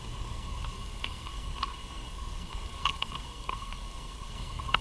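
Handling noise from a handheld camera: a steady low hum with scattered small clicks and ticks, the sharpest about three and four and a half seconds in.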